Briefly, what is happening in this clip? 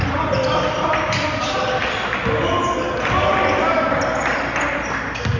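Live game sound on an indoor basketball court: a basketball bouncing on the hardwood with repeated short thuds, mixed with players' and coaches' voices calling out.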